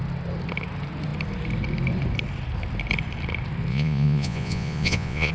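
Bicycle being ridden: a steady low rumble with scattered short clicks and rattles.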